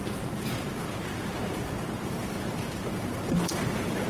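Steady background hiss of room noise through the courtroom sound system, cutting in with a click. A brief knock and a sharp click come near the end.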